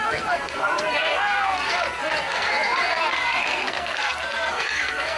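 A crowd of spectators and players shouting and cheering over one another, many high voices at once, as a batter runs out a hit in a softball game.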